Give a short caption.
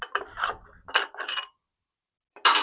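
Metal workshop parts and tools being handled.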